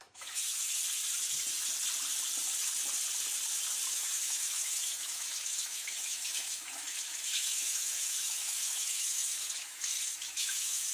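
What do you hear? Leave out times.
A few light clicks.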